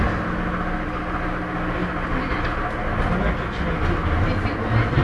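Budapest M2 metro train running through the tunnel, heard from inside the passenger car: a steady rumble of wheels on rail with a low hum, the low rumble swelling a little near the end.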